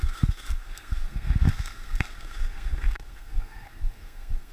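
Footsteps crashing through dense dry undergrowth: twigs snapping and branches scraping, with low thuds of each stride jolting the carried camera.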